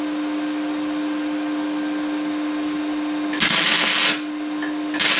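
MIG welder laying tack welds on a steel tube frame: two short bursts of arc crackle, the first about three and a half seconds in and the second starting just before the end, over a steady hum.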